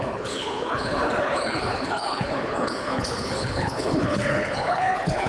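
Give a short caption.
Live sound of a basketball game in a gymnasium: voices in the crowd, a ball bouncing on the hardwood floor, and the echo of the hall.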